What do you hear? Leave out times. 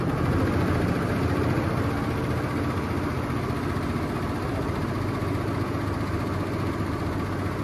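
Multi-head Tajima embroidery machine running steadily while stitching.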